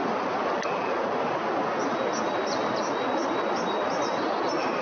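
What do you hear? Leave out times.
Small birds chirping with short high calls throughout, over a steady background hiss of outdoor noise.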